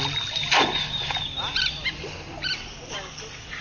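A dripping cast net being handled over the water, with one sharp, short sound about a second in. Faint short high chirps are heard later.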